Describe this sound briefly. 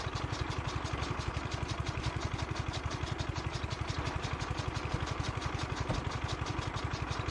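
A small electric motor in a miniature tractor runs steadily, belt-driving a model chaff cutter with a flywheel.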